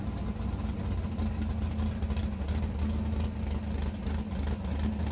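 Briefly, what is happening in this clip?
A gas drag-race car's engine running loud and steady in the next lane.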